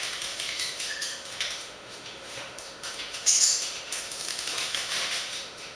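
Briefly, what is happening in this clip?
A corgi's claws clicking and tapping on a ceramic tile floor as it walks about.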